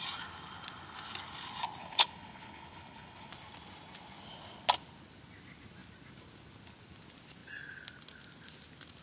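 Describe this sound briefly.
Scattered sharp crackles and snaps over a faint steady hiss.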